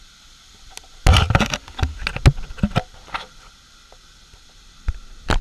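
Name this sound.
rain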